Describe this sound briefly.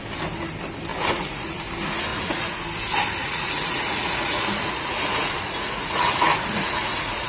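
Paddy grain pouring from a woven plastic sack into a large aluminium pot of hot water for parboiling: a rushing hiss that comes in surges as the sack is tipped, with the sack rustling.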